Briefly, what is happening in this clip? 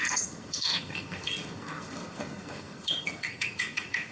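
Pet budgerigar chattering.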